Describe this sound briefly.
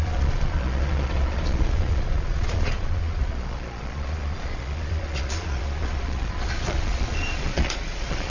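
Cabin sound of an Alexander Dennis Enviro400H MMC hybrid double-decker bus on the move: a steady low drone of drivetrain and road noise.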